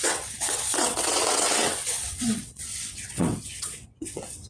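Plastic bags rustling and crinkling as goods are handled and stuffed into a cardboard box, dense for the first two seconds and then in short scattered bursts, with a few light knocks.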